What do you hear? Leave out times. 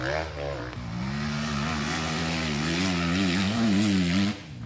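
Enduro dirt bike engine revving up and dropping back again and again as a rider works the throttle through the gears.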